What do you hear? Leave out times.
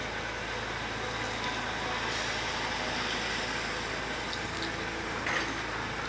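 Amusement-ride vehicle running along its guide track: a steady motor hum and rolling rumble, with a few short knocks.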